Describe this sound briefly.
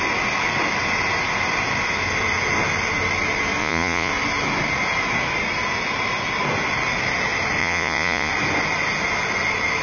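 Mitsui Seiki VT-3A CNC machining center with its BT-40 spindle running at high speed, a steady high whine over machine noise.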